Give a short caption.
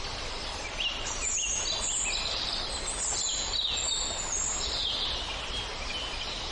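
Nature-sound ambience: songbirds chirping and singing in several spells of quick high notes over a steady, even outdoor hiss.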